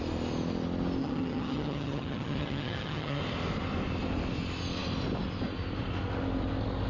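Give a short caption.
A motor vehicle engine running over a steady low rumble.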